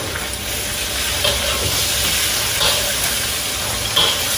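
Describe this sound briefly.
Fried eggs, potato and onion sizzling in oil in a steel wok, with a steady hiss. A metal spatula stirs them, scraping and knocking against the wok a few times.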